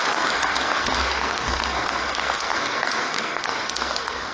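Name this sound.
applause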